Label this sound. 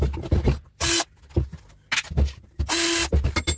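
cordless drill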